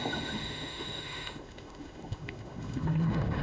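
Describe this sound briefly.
Scuba diver breathing through a regulator underwater.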